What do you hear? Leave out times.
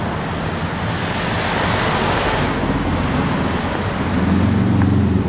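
Road traffic on a town street: cars passing with swells of tyre and engine noise.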